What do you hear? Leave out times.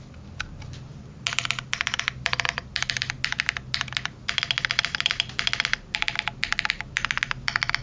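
Typing test on an Epomaker EK75 gasket-mounted mechanical keyboard with a polycarbonate plate, case and plate foam, factory-lubed Epomaker Jade Blossom linear switches and dye-sublimated PBT cherry-profile keycaps.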